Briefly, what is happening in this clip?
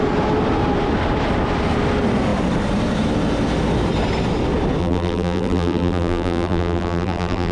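City street traffic heard from a moving bicycle: the engines of cars and a refuse truck running alongside, under a steady rushing noise.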